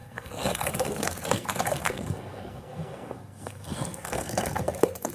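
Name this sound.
wet sand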